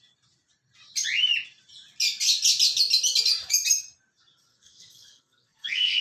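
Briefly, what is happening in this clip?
Caged lovebirds chattering.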